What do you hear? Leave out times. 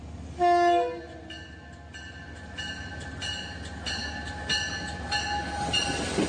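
A train rolling past.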